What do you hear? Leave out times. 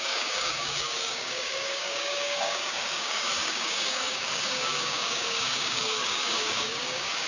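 Angle grinder grinding steel on a go-kart frame: a steady motor whine with a harsh grinding hiss, the pitch dipping slightly as the disc bites.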